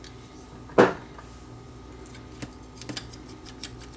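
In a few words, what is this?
aerosol spray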